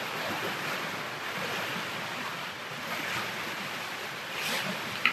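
Steady rushing noise of heavy rain and wind, with a short high squeak near the end.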